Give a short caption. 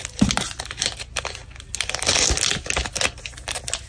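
Clear plastic packaging of a sticker pack crinkling and rustling as it is opened and the stickers are pulled out, in two long stretches with a short pause between.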